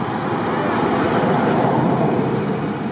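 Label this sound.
traffic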